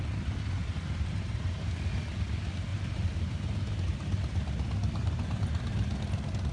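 Several motorcycle engines running at low speed as a line of bikes rides slowly past, a steady deep rumble.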